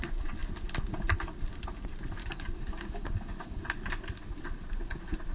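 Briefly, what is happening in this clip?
Underwater ambience recorded by a diver's camera.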